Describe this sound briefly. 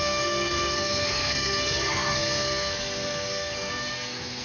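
Nanxing NB7X automatic edge banding machine running: a steady motor whine with several held tones, and stretches of louder hiss as the panel passes through the cutting and finishing units that trim its edge band.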